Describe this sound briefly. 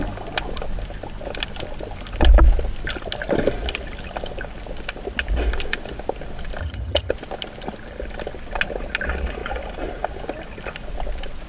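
Muffled underwater noise picked up through the camera's waterproof housing on a speargun: a low rumble of water with gurgling and occasional sharp knocks.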